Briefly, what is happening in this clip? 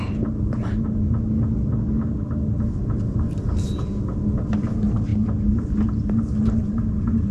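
Sailboat's engine running steadily with a low, even hum.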